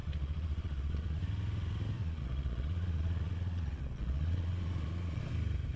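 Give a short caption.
Motorcycle engine running while riding, its note rising and falling with the throttle.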